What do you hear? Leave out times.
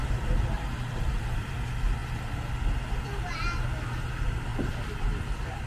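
The tram's towing truck running under load as it pulls the open-sided tram cars uphill: a steady low rumble.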